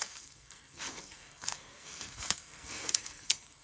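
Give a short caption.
Footsteps on dirt and leaf litter along a woodland path, coming irregularly. A steady high-pitched insect sound runs behind them.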